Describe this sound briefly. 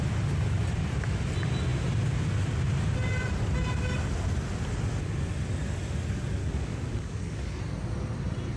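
Steady low rumble of passing vehicles.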